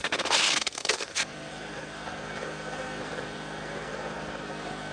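Crunching and scuffing in snow for about a second and a half, then an engine running at a steady idle, which cuts off abruptly near the end.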